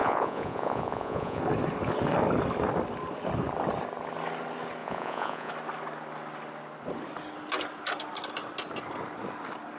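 Wind on the microphone and handling noise, then a faint steady hum from about three and a half seconds in. Near the end comes a quick run of sharp clicks and knocks.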